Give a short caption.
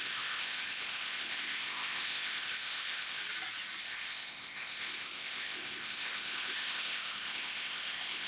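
Hornby Dublo three-rail model locomotive running around metal track: a steady hissing whirr of its motor and wheels on the rails, with a faint low hum underneath.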